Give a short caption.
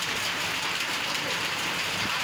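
Hailstorm with rain: hailstones and rain pelting down on bare earth and grass in a dense, steady patter.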